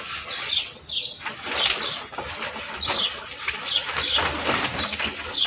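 Fabric storage bags of a pop-up tent rustling and flapping as they are pulled out of one another and shaken open, with short high bird chirps now and then in the background.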